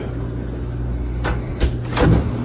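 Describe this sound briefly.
Doors being opened and closed by hand: a handful of knocks and thumps.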